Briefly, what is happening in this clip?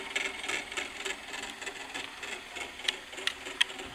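Clockwork mechanism of an antique cage turnspit running.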